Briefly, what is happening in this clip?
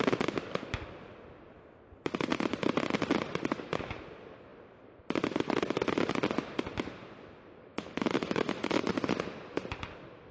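Aerial fireworks display: shell after shell breaking into crackling stars.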